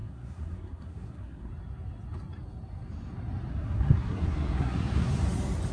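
Tesla Model Y's cabin climate blower fan being turned up: a steady rush of air that grows louder about three and a half seconds in, with a faint whine rising in pitch as the fan speeds up and a soft thump at the same moment.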